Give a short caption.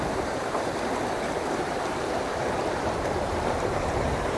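Flowing river water rushing steadily.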